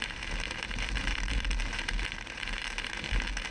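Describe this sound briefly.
A car driving on a wet road in heavy rain, heard from inside the cabin: a steady rumble of tyres and road noise with a hiss of rain and water spray.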